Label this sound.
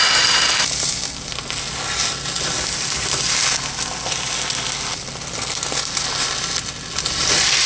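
frying egg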